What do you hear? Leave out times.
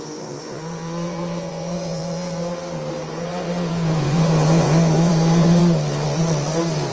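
A radio-controlled model watercraft's motor running.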